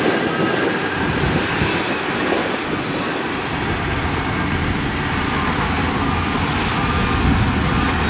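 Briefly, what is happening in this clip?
Heavy earthmoving machinery at work: crawler bulldozer and dump truck diesel engines running under load with clattering tracks, and a reversing alarm beeping steadily through much of it.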